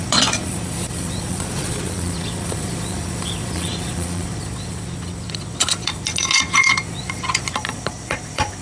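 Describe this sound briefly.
Metal hand-tool work on the connecting rod of a small push-mower engine.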